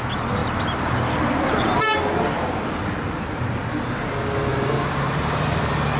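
Street traffic with a red double-decker bus running as it drives past, a steady low engine hum over road noise. A single short horn toot about one and a half seconds in.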